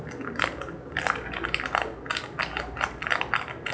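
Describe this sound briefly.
Small plastic packet of DIY-candy powder crinkling and being tapped and pinched as the powder is shaken out into a plastic tray.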